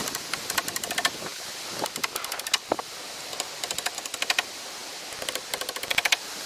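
Handheld power tool driving fasteners into rough slab-wood fence boards: four short bursts of rapid clicking.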